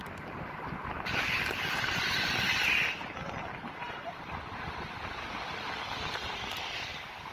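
A car rolling slowly downhill, with steady road rumble and wind noise. About a second in, a loud hiss comes in for nearly two seconds, then drops back.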